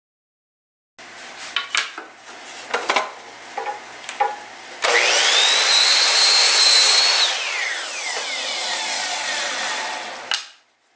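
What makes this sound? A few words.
miter saw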